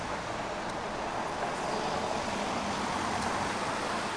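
Road traffic noise: a vehicle going by, growing a little louder through the middle and then easing off.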